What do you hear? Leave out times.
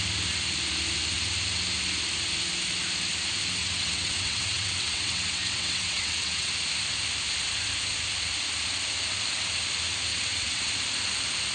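Water from a garden hose spraying onto a lawn, a steady hiss.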